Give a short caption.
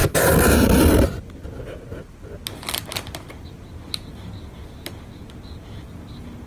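Two loud bouts of rustling and crinkling.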